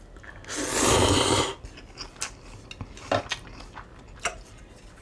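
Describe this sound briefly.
Close-miked eating.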